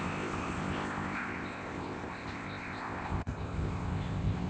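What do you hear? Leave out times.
Road traffic noise beside a road.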